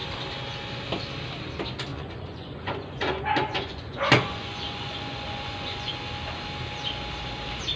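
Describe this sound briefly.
Cordless drill motor whining steadily as it backs screws out of a metal amplifier cover.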